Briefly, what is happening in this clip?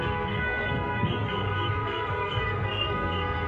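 Many car horns sounding at once, long overlapping blasts from a slow car convoy honking in celebration.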